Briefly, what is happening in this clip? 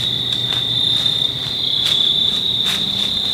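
A steady, high-pitched chorus of crickets trilling without a break. A faint low hum comes and goes underneath, and there are a few faint clicks.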